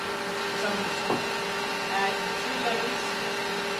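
Electric stand mixer motor running at a steady speed, beating butter and sugar in its steel bowl.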